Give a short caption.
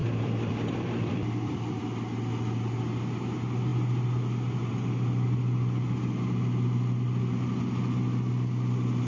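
Turbocharged Mahindra Arjun Novo 605 tractor's diesel engine running steadily under load at about 1500 rpm, driving a straw reaper through wheat stubble.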